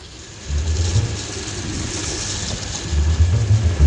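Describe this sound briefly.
Fishing boat underway: a steady rush of engine and water, with wind buffeting the microphone in irregular low gusts.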